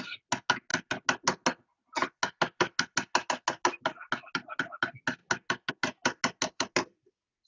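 Yogurt with garlic and salt being beaten in a bowl: a utensil knocks rapidly against the bowl, about five strokes a second. The strokes pause briefly about one and a half seconds in and stop about six and a half seconds in.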